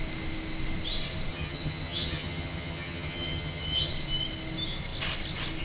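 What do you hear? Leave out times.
Insect chorus, crickets trilling as a steady high-pitched drone, with a few brief chirps over low background noise.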